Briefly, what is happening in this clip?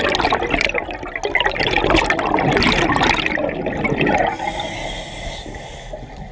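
Scuba diver's own regulator breathing, heard underwater through a mask-mounted GoPro's housing: about four long bursts of exhaled bubbles gurgling from the regulator exhaust, each separated by a quieter stretch of inhalation with a faint steady hiss.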